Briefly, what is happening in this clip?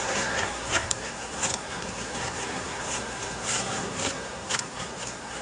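Paper towel wet with 99% isopropyl alcohol rubbed and scrubbed over a circuit board, a long run of short scratchy strokes, wiping away diluted soldering flux after reflowing the joints.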